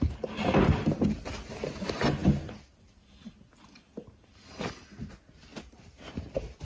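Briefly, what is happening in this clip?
A dog in labour moving restlessly in a whelping box.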